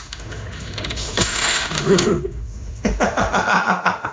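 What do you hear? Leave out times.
Dog treats released by a home-made cardboard Rube Goldberg machine, rattling and clattering down with many sharp clicks.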